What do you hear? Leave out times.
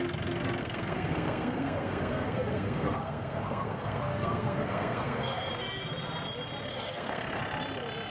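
Busy street noise: many voices talking at once and vehicle engines.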